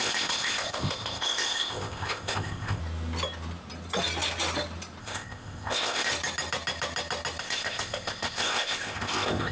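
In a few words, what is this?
hydraulic breaker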